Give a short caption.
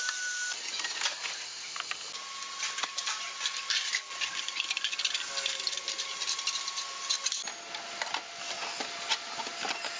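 Handheld power tools working on bare car-body steel: a rotary sander's abrasive disc whines and scrapes against the metal. The sound changes abruptly several times as the work cuts from one tool pass to another.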